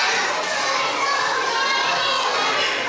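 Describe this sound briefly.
Many children's voices talking and calling out at once, a steady, continuous babble of a crowd of children.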